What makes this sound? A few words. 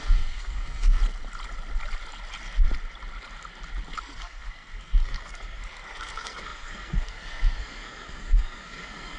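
water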